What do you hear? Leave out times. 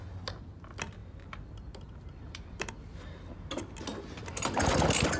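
Briggs & Stratton lawn mower engine being pull-started cold after 20 months unused.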